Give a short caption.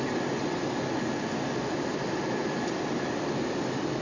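Airliner cabin noise inside an Airbus A320-232 during its descent: the steady rush of air and the hum of its IAE V2500 turbofan engines, heard from a seat beside the wing, with a thin steady high tone running above it.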